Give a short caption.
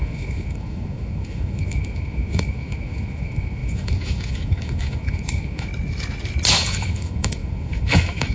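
Wood campfire crackling with scattered sharp pops and snaps.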